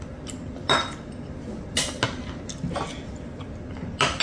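Utensil clinking and tapping against bowls while eating: about five sharp separate clinks, the loudest about a second in and a pair near the end, the first with a short ring.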